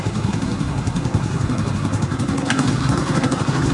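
A motorized outrigger boat's engine running steadily at cruising speed, an even low engine note with no change in pace, and a faint tick near the end.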